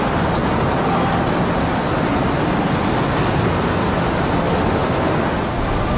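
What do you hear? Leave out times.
Steady machinery noise of a truck assembly plant floor, an even rumble and hiss with no distinct events.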